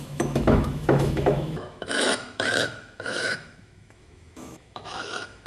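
Rubbing and scraping on a small anvil as it is handled and cleaned, in uneven strokes. The strokes are loudest in the first two seconds, followed by a few shorter ones.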